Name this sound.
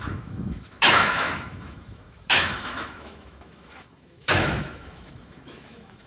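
pickaxe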